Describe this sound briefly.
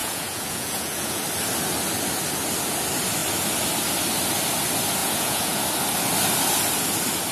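Small waves breaking and washing up on a sandy beach: a steady rush of surf that swells louder several times as waves come in.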